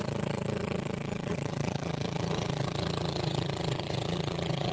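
Small motorboat's engine running steadily at an even speed.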